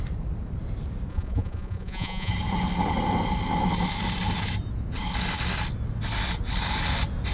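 Blaster penetrating-oil aerosol can spraying into an engine's spark plug holes: a hissing spray starting about one and a half seconds in, one long blast followed by several shorter bursts with brief stops between them. The oil is going into the cylinders to try to free a seized engine.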